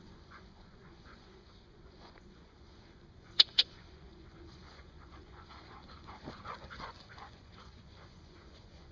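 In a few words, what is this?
dog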